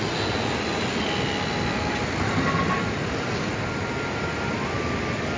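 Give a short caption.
Steady rushing of river water.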